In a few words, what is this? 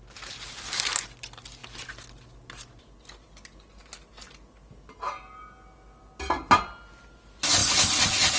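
rice washing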